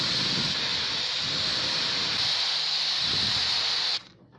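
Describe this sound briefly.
Electric angle grinder running with a polishing wheel pressed against a steel pruner handle: a steady high motor whine with the rubbing hiss of the wheel on the metal.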